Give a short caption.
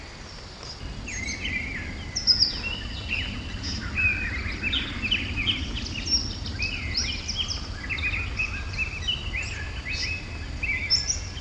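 Wild birds calling and singing, many short chirps and whistled notes overlapping.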